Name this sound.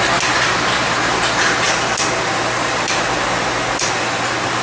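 ticking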